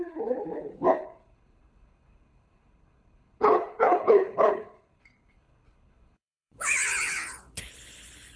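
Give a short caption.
A small white fluffy dog barking, a quick run of about five barks.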